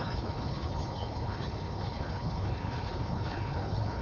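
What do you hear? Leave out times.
Scattered short, high bird chirps and chip notes over steady outdoor background noise.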